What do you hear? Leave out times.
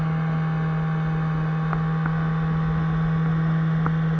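Small boat's tiller outboard motor running under way.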